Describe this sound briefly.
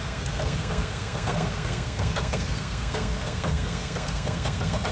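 Steady rain falling, with scattered close drops tapping and a constant low rumble underneath.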